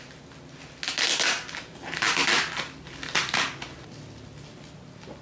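Plastic bubble wrap around a box crinkling and crackling as it is handled and pulled at, in three short bursts about a second apart.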